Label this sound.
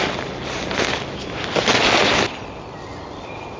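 tarp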